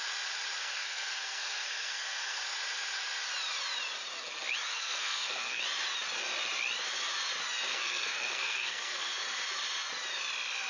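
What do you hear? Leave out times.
Handheld immersion blender motor whirring as it mixes batter in an aluminium pot.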